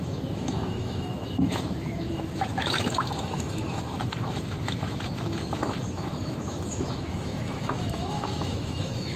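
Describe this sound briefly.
Water sloshing and dripping in a plastic tub as a wet dog is rubbed down by hand.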